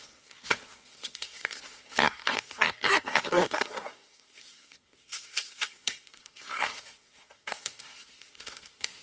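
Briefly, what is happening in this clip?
Irregular rustling, crinkling and snapping of leafy vegetation being handled and pulled, coming in bursts with short pauses between them.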